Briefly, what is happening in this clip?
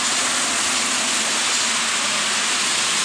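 Paris Métro train pulling into the station and running along the platform: a steady, loud train noise.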